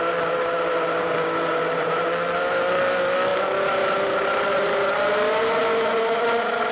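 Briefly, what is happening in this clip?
A drone's motors and propellers whining steadily, heard close up through its onboard camera.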